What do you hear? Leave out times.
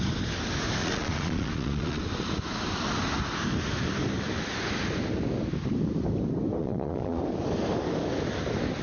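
Lake waves washing in and breaking, a steady rushing that swells and eases, with wind buffeting the microphone as a low rumble.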